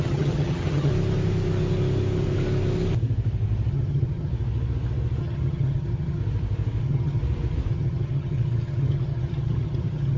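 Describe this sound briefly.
Polaris RZR side-by-side's engine running steadily under way on a dirt trail, heard from the cab as a loud low drone.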